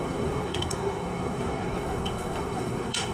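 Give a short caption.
Metal clinking from hand tools and parts being handled against the car's underside: a sharp click.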